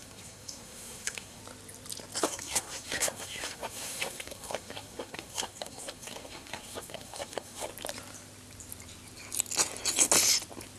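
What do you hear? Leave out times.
A person eating chicken on the bone with their fingers: a string of small wet clicks and smacks as meat is pulled off the bones in gravy and chewed.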